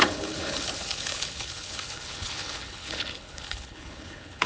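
Bicycle tyres rolling over a gravel track, a faint crackle of small stones, with a single sharp knock near the end.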